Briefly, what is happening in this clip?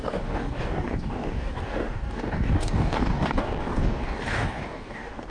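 Mountain bike riding down a dirt trail: wind buffeting the microphone over the rumble of the tyres, with scattered clicks and knocks from the bike over bumps.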